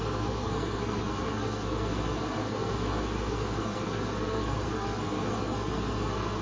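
A steady low hum with an even hiss over it: continuous background room noise from a running machine.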